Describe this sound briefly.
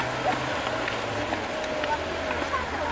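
Footsteps of a group walking up steps, with faint distant voices.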